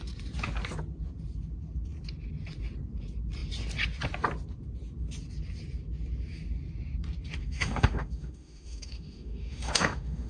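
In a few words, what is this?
book pages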